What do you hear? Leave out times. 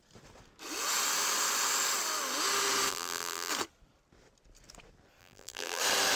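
DeWalt battery-powered chainsaw with a fresh chain cutting through a maple trunk in three runs.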